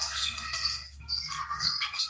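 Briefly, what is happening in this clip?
Small birds chirping and twittering, with many short calls and several sharp, quick downward-sweeping notes, over a low steady hum.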